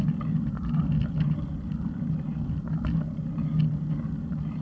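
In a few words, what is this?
riding noise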